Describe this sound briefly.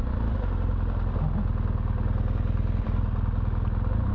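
BMW R1200GS Adventure's flat-twin engine running steadily at low speed on a rocky dirt two-track, heard as a constant low rumble from on the bike.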